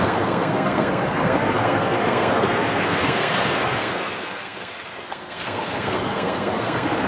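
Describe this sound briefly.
Ocean surf.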